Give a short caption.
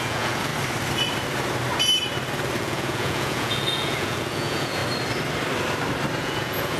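Busy street traffic of motorbikes and cars.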